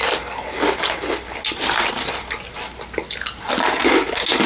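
Crunching bites and chewing of Fritos corn chips close to the microphone: a run of irregular crunches that get louder and come faster near the end.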